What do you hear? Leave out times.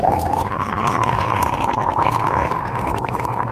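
A person's voice making a long buzzing, gargling noise.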